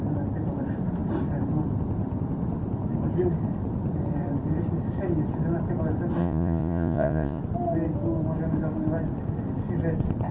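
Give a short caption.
Indistinct voices over a steady background rumble, from an old audio cassette recording. It is muffled.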